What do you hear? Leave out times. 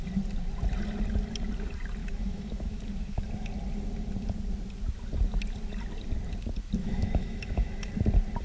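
Underwater sound picked up by a camera held below the surface in shallow reef water: a steady muffled low rumble with many scattered sharp clicks and crackles.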